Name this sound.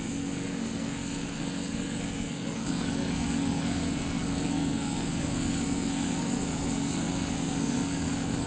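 diesel railcar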